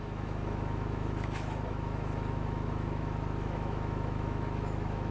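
Steady low mechanical hum, with a sharp click at the start and another about a second in.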